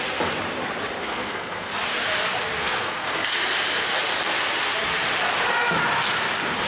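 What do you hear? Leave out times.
Ice hockey play on a rink: skates scraping and cutting the ice, with sticks clattering against ice and puck.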